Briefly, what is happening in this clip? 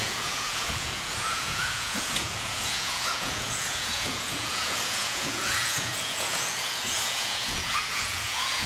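Several 1/10-scale 4wd electric RC buggies racing: short motor whines that rise in pitch as the cars accelerate, several times over a steady bed of track noise, with scattered low thumps.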